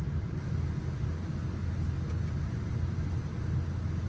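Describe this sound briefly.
Steady low rumble inside the cabin of a Boeing 787-9 Dreamliner during pushback from the gate.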